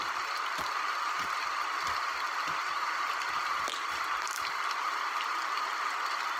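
Slime being squeezed and worked in the hands, a few soft squelches over a steady background hiss.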